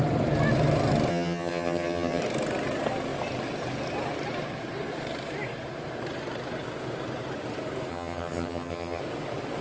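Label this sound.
go-kart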